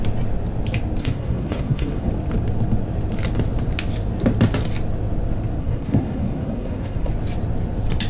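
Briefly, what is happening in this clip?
Paper stickers and planner pages being handled, peeled and pressed down by hand.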